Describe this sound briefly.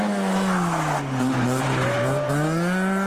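Opel Kadett rally car's four-cylinder engine, loud and close.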